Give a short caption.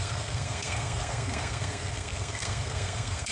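Vegetables sizzling in a wok while a metal ladle stirs and turns them, with several sharp clinks of the ladle against the pan.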